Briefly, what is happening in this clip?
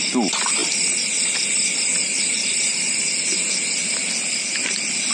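Steady night chorus of crickets and other insects, made of high, even trilling.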